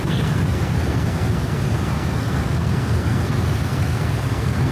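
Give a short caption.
Steady city street traffic noise, a dense low rumble of passing engines and tyres.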